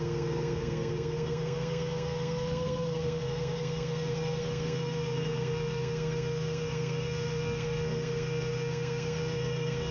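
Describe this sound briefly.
Electric motors and 7-inch props of a TBS G2 long-range FPV quadcopter cruising, heard from the onboard camera: a steady hum of several close tones whose pitch shifts slightly a few times as the throttle changes.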